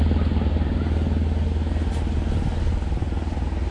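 Wind buffeting the microphone: a steady, loud low rumble that flutters unevenly.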